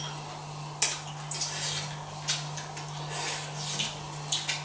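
Two people eating from rice bowls with chopsticks. Scattered short clicks and scrapes of the chopsticks against the bowls are heard over a steady low hum.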